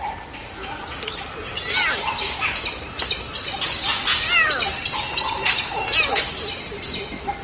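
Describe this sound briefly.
Lost lion cub calling over and over in short, high cries for its mother, a sign of its distress, over a steady high-pitched insect drone.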